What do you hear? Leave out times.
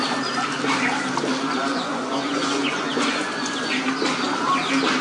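Scattered short bird chirps and calls over a steady low hum.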